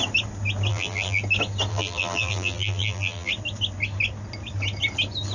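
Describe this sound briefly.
Silkie chicks peeping nonstop in quick, short, falling chirps as they feed together at a dish, with a few sharp clicks and a steady low hum underneath.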